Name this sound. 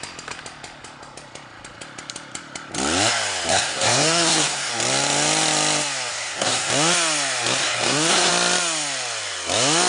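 chainsaw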